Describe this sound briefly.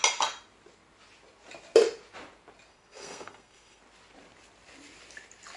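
Plates and dishes knocking and clinking on the dinner table, about nine sharp clinks spread out, with two stretches of water being poured into a glass in between.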